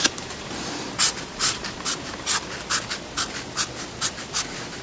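Fine-point permanent marker drawing on paper: a run of short scratchy strokes, about two or three a second.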